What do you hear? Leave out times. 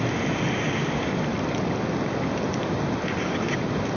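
Underwater ambience picked up by a submerged camera: a steady rushing water noise.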